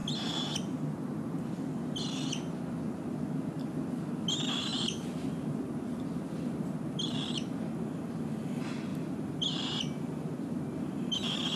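Lutino cockatiel giving short, harsh chirps, six in all, about one every two seconds, while being stroked.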